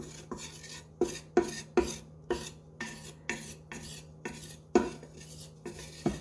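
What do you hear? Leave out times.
A wooden spatula scraping and stirring dry flour around the bottom of a hot stainless-steel Instant Pot inner pot in quick, repeated strokes, dry-toasting the flour for a roux.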